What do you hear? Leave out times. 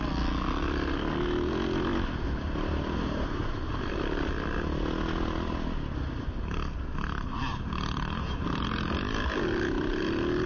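Off-road racing motorcycle engine, heard from onboard, revving up and falling back again and again as the throttle opens and closes through the course.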